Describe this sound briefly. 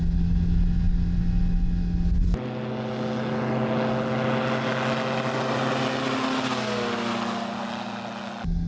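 Ultralight trike engines and propellers running.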